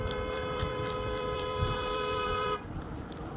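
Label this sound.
car horn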